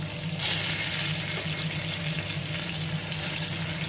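Sliced onions and cumin seeds sizzling in hot oil in a wok. About half a second in the sizzle suddenly gets louder, as a new ingredient goes into the oil, and it stays up.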